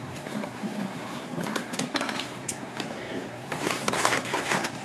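Torn gift-wrapping paper crinkling faintly as small dogs move through it, the crackles getting busier near the end.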